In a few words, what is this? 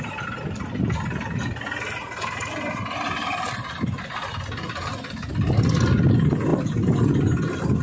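tractor engine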